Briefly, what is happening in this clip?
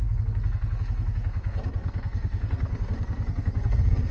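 Polaris Sportsman 570 ATV's single-cylinder engine running and revving as the steel plow blade pushes snow, with sharp knocks and scrapes from the blade.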